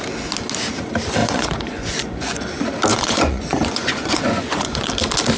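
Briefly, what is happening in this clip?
Heroclix foil booster pack being torn open and crinkled by hand.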